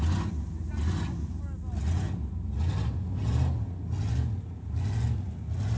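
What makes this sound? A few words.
pickup truck engine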